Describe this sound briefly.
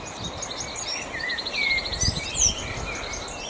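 Small birds singing and calling.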